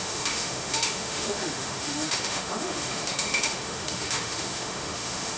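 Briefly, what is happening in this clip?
Food sizzling on a steel teppanyaki griddle, with metal spatulas clicking and scraping against the hot plate over and over as the food is tossed.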